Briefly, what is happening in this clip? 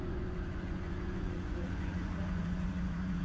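Commuter train's engine running with a steady hum heard inside the passenger carriage.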